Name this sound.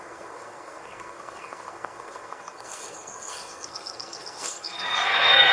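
jet airliner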